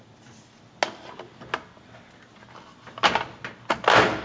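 Scattered plastic clicks and knocks as an 8-track tape cartridge is handled and pushed into the bare mechanism of a Soundesign Super 8 8-track player. The loudest sound is a short scraping clunk about four seconds in as the cartridge goes home.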